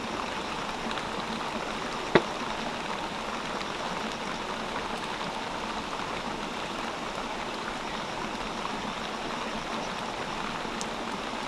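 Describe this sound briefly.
Steady rain falling on forest vegetation, an even hiss throughout, with a few sharp clicks.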